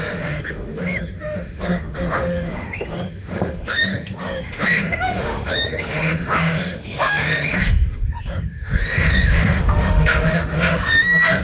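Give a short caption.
A flock of geese honking, many short calls repeating and overlapping, with ducks among them. A low steady hum runs underneath.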